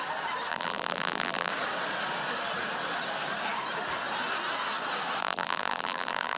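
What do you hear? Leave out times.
A large audience laughing steadily, many voices blending into one continuous wash of laughter.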